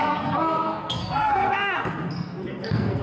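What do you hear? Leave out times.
Basketball bouncing on a wooden gym floor during a game, with players' shouts and calls echoing around the hall.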